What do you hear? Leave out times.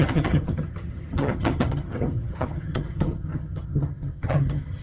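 Irregular knocks and clunks, like doors or hatches being handled.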